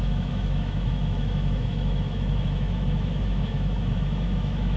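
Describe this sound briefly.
A large engine idling steadily, a constant low hum that holds one pitch throughout.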